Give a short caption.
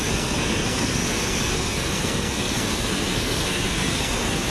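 Water rushing out of a dam's sluice outlets and churning in the stilling basin below: a steady, unbroken rushing noise.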